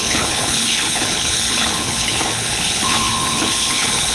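Onions and potato pieces sizzling in hot oil in a steel wok on a gas stove, a steady frying hiss, with the spatula scraping as they are stirred.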